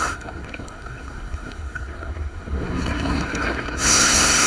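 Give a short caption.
A scuba diver breathing through a regulator.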